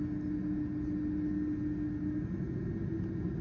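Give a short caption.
Airbus A310's turbofan engines spooling up for takeoff, heard from inside the cabin beside the wing.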